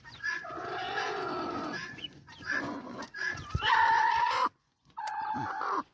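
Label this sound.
chicken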